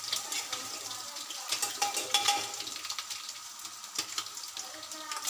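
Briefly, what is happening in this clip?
Hot oil sizzling and crackling in a kadhai and a pressure cooker, with a metal spoon scraping and clinking as a ginger-garlic-chilli tadka is stirred.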